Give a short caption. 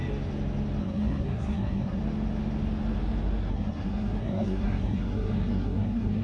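Dennis Dart SLF single-deck bus under way, its rear-mounted engine and drivetrain heard inside the passenger saloon as a loud, steady drone with a held tone that shifts slightly in pitch a few times.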